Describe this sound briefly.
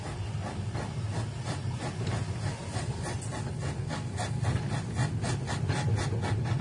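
Steam-hauled ballast train with an ex-GWR 6400 class pannier tank, heard from the rear brake van as it gathers speed: a rumble of wheels on the track that grows steadily louder, with a rapid regular beat.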